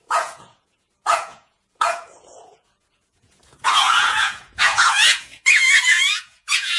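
A dog barks three short times about a second apart, then gives four long, loud, wavering yelping cries.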